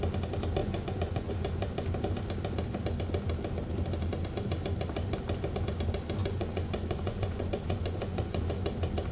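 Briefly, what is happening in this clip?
Eggs boiling in a stainless steel saucepan of water: steady bubbling with a dense, rapid patter of small knocks, over a low steady hum.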